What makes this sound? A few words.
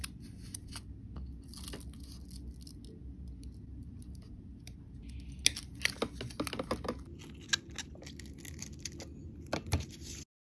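toy capsule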